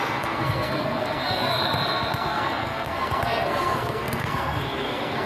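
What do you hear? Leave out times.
Volleyball play in a large, echoing hall: a volleyball bounced and struck, over the steady babble of players and spectators.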